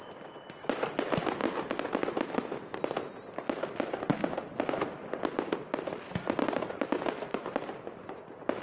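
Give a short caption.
Fireworks display: rapid volleys of bangs and pops as shells go off in the sky, many in quick succession.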